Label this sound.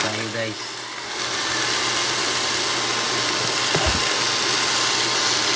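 frying food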